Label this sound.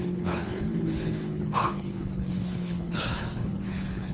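vehicle engine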